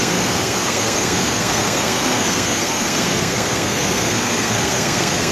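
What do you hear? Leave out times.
Waterfall pouring down close over the microphone: a loud, steady rush of falling water.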